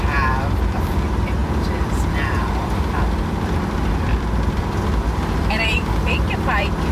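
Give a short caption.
Steady engine drone and road noise inside a Ford van's cab while driving, with a woman's voice talking on and off over it.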